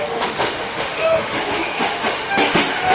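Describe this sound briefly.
Hankyu 8000 series electric train running, heard inside the passenger car: a steady rumble of wheels on rail with sharp clacks over rail joints.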